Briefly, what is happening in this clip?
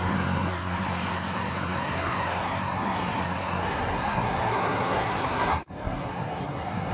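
Steady vehicle and road traffic noise.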